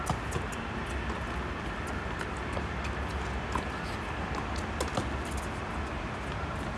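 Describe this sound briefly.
Tennis balls struck by rackets and bouncing on a hard court.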